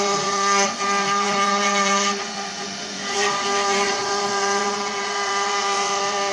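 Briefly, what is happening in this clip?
Eight-spindle 4-axis CNC wood router carving wooden workpieces: a steady spindle whine over the rasp of router bits cutting wood.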